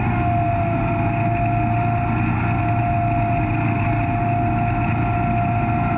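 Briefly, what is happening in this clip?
Snapper Pro SS100 36-inch stand-on mower running steadily while mowing grass. The engine's hum carries a steady high whine that wavers slightly in pitch.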